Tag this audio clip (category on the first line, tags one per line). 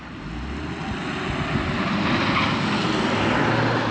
Soundscapes > Urban
city
tyres
driving